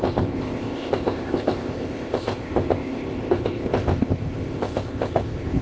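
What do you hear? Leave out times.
Freight train of tank wagons rolling past: a continuous rumble with a rapid, irregular run of wheel clicks and knocks on the track.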